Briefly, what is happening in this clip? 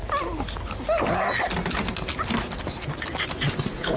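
Pugs making short dog calls, several separate ones that bend up and down in pitch, with small snuffling clicks in between.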